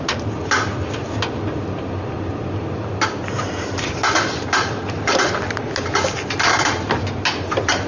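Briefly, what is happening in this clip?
Irregular clicks and light metallic clinks of an upper radiator hose and its metal hose clamp being handled and worked onto a water pump's outlet neck, with small knocks against nearby engine parts.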